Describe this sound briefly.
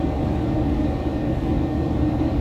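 Steady cabin noise of a Boeing 737-900 climbing after takeoff: the even drone of its CFM56-7B turbofan engines and airflow, heard from a window seat inside the cabin, with a low hum and a few faint held tones.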